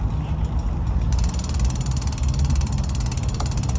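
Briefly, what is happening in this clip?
Bicycle drivetrain turning: the chain running over a Shimano Deore XT 11–46t 11-speed cassette and the pulleys of a Shimano Zee rear derailleur with a steady low hum, sharp clicks of gear shifts now and then, and three stretches of a higher ratcheting buzz.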